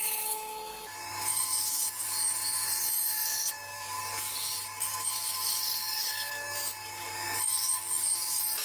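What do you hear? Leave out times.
Band saw running, its blade cutting a rounded corner into a glued-up hardwood cutting board.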